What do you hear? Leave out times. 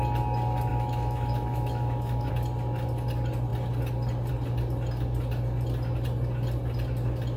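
Howard Miller triple chime mantel clock ticking steadily.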